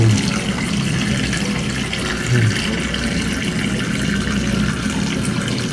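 Water running steadily into a metal basin holding snakehead fish, with two short low bumps as the fish are shifted in the water.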